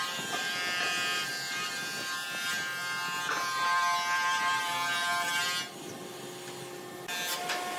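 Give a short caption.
Corded electric drill running and boring holes into a pine board, its motor whine shifting in pitch as the bit works.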